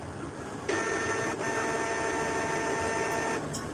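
Printer mechanism running with a steady whine of several fixed tones. It starts about a second in, falters briefly, and stops shortly before the end.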